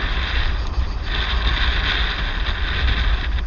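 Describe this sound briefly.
Wind buffeting the microphone during a fast ride down a road.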